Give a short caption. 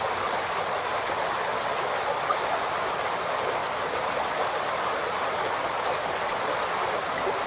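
Shallow creek babbling steadily over stones and rocks.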